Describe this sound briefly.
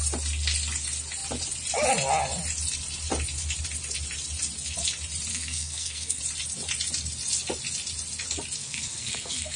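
A baby eating from a squeeze-bottle spoon feeder: small scattered mouth clicks and smacks over a steady hiss.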